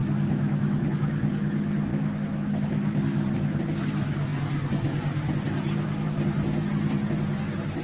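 Marine diesel engine of a large fishing boat running steadily under way, a low even drone.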